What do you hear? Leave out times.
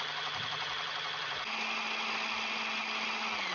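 Electric hand blender with a whisk attachment running steadily, whipping coffee, sugar and hot water into a froth in a glass jug.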